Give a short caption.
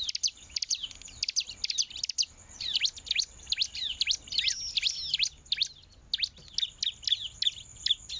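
Bar-winged prinia (ciblek) calling.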